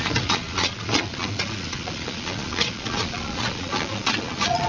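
Long metal spatula scraping and clanking against a steel karahi wok as mutton pieces are stirred, irregular strikes about two to three a second over a steady frying hiss.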